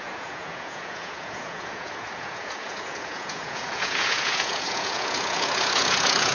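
Bicycle tyres rolling over a leaf-covered asphalt path: a steady hiss that grows louder from about halfway through as the loaded touring bike approaches and passes close by, cutting out for an instant near the end.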